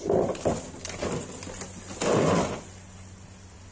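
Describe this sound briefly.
A metal hook knocking and scraping among tandoor-roasted lamb in a plastic tub: scattered sharp clicks, with a few louder handling sounds.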